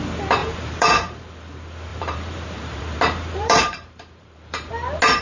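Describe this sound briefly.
Hammer striking steel parts on a metal stand: about eight sharp, irregularly spaced metallic clanks with a brief ring, the last a little duller and lower.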